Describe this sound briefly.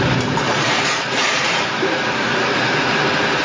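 A metal spoon stirring curd rice in a ceramic bowl, with scattered sharp clinks and scrapes against the bowl, over a steady background hum.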